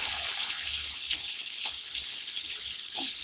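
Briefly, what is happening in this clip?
Chopped onion sizzling in hot oil with cumin and mustard seeds in a kadhai: a steady frying hiss with small crackles and pops.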